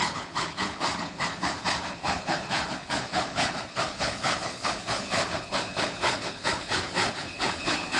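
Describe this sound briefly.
Durango & Silverton K-36 steam locomotive No. 481 moving slowly past: exhaust chuffs over a steady hiss of steam, the chuffs spacing out as it slows.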